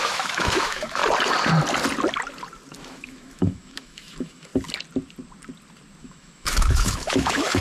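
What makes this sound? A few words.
water splashing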